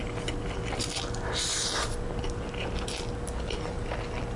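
A person slurping noodles in from chopsticks, loudest about one and a half seconds in, then chewing them with small wet clicks, close to the microphone.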